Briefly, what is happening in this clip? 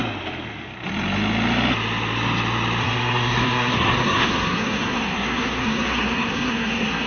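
JCB 3DX backhoe loader's diesel engine running as the front bucket pushes and levels soil, its pitch rising and falling with the load.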